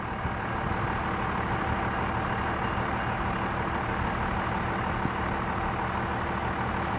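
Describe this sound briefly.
Road traffic waiting at a railroad crossing with engines idling.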